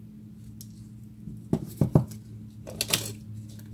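Cubes of a carved bar of dry soap being broken and crumbled off by hand: a few short knocks, then one bright crackling crunch about three seconds in, and a soft thud near the end, over a steady low hum.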